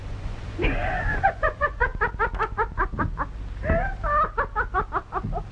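A woman laughing: a long run of quick 'ha-ha' pulses starting about a second in, pausing briefly near the four-second mark and then going on, over a steady low hum.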